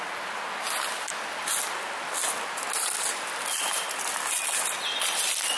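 Footsteps crunching through dry leaf litter on a forest floor, irregular steps starting about a second in, over a faint steady hiss.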